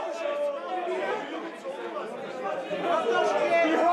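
Several men's voices talking over one another in continuous, overlapping chatter.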